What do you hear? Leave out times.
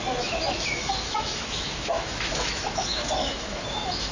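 Betong rooster clucking.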